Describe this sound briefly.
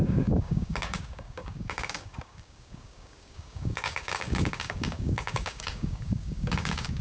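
Paintball markers firing in rapid strings of sharp pops, several bursts with short pauses between.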